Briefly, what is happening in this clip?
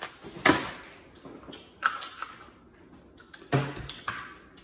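Snow crab legs being snapped and cracked open by hand.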